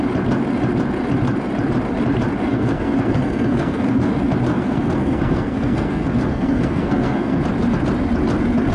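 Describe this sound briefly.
Toboggan sled running fast down a steel slide track: a steady, loud rumble with rapid clattering clicks throughout.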